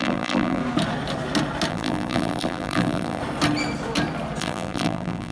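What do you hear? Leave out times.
Blue plastic tension knob being spun along the threaded steel spade bolt of an Atlas AT-250 trap's main spring, with a run of clicks and rattles against the threads.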